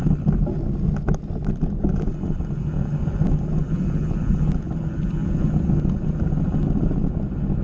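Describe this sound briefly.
Mountain bike riding fast along a dirt singletrack: a steady rumble of wind over the action camera's microphone and tyres rolling on the trail.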